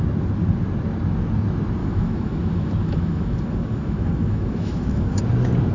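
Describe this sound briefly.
Steady low rumble of a car heard from inside the cabin.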